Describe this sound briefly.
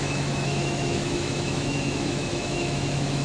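Steady machinery noise of a running cast stretch film production line, the hum of its extruder and winder drives.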